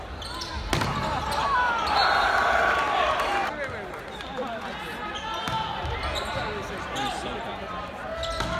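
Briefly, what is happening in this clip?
Men's volleyball rallies in a large gym: the ball is struck with sharp slaps and thuds several times, under steady shouting and cheering from players and spectators, echoing in the hall.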